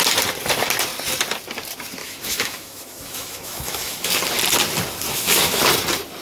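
A package being opened and handled: its wrapping rustles and crinkles in irregular bursts, with a few sharp clicks.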